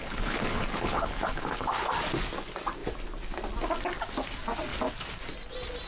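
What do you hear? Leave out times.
Chickens clucking as they crowd round and peck at pieces of bread on straw, with many short taps and rustles.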